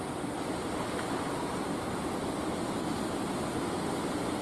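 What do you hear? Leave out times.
Sea surf washing onto the beach: a steady rush of breaking waves, a little louder in the later part.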